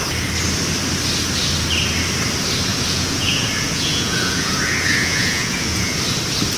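Rainforest ambience: a steady high chirring of insects, with short bird chirps scattered through it.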